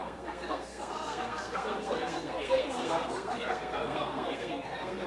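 Indistinct chatter of many people talking at once in a meeting room, with no single voice standing out.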